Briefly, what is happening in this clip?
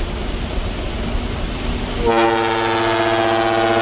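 Truck cab rumble.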